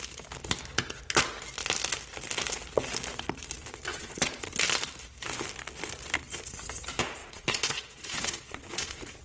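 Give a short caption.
Picsil magnesium chalk blocks being crushed and crumbled between the fingers: a dense, continuous crunching and crackling of brittle chalk breaking into pieces and powder.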